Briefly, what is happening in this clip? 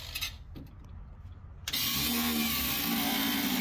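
Cordless angle grinder cutting into rusted steel.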